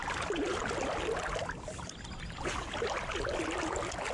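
River water flowing and lapping close to the microphone, with gurgling and a few short ticks.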